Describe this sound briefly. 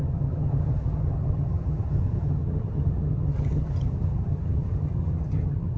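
A 4x4 driving, heard from inside the cabin: a steady low rumble of engine and tyres on the road.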